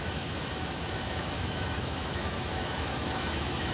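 GEU-20 diesel locomotive's engine running as the locomotive moves slowly past at close range: a steady deep rumble, with faint steady high tones over it.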